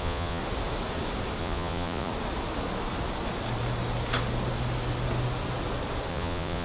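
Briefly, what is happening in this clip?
Cicadas buzzing in one steady, unbroken high-pitched drone with a fine fast pulse.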